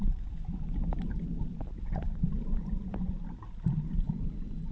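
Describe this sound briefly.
Muffled underwater noise picked up by a submerged camera.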